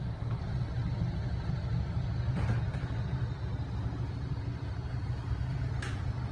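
Homemade magnet-crankshaft flywheel machine running on its small 12 V electric motor, giving a steady low hum. A few short, sharp noises come near the middle and end.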